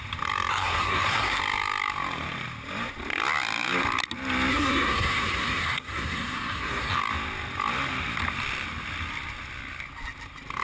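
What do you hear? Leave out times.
Motocross dirt bike engine revving up and down as it rides a dirt track, heard close up from the bike itself.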